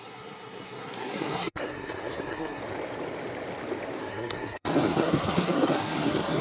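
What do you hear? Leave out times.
Mountain stream water running over rocks, heard as a steady rushing in short clips that cut off abruptly and restart.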